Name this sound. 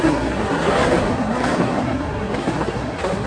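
freight train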